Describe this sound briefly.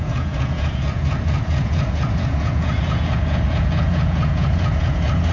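Diesel locomotive engine running under power as it pulls a passenger train away from the station, growing louder as it approaches, with a fast, even rhythmic clatter over the low drone.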